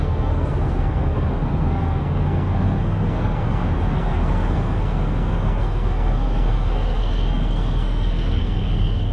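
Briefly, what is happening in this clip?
Steady low rumble of an idling car engine.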